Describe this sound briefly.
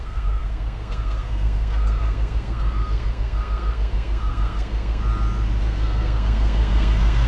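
A train passes at speed.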